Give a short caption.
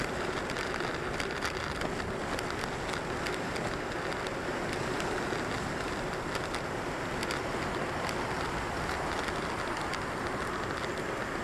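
Steady rush of wind on the microphone of a camera mounted on a moving bicycle, mixed with road noise, with a few faint clicks.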